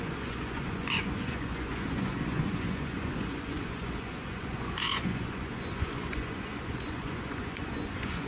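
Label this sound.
chirping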